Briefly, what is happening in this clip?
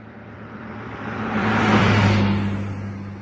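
A motor vehicle passing by with a low engine hum.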